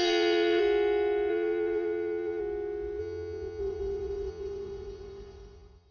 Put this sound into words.
Sound effects > Objects / House appliances
shot-bangchordstring-01
A collection of sounds made banging and scratching a broken violin